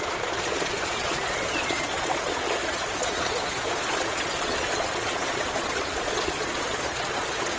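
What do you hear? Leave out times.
Shallow stream running steadily over a stony bed, a continuous rush and trickle of water. A few short high chirps sound over it.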